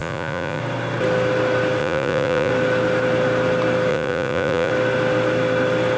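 Room tone: a steady electrical hum with a faint hiss, and a steady higher-pitched tone that comes in about a second in and holds.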